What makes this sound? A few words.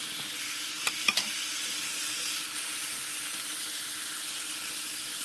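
frying chicken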